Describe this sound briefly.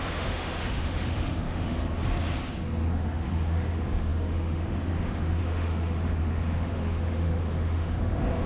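Motorboat engine running steadily at speed, a constant low hum, with water rushing past the hull and wind on the microphone.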